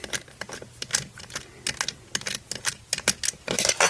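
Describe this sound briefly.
Small irregular clicks of a precision screwdriver working a tiny screw out of a plastic remote-control housing.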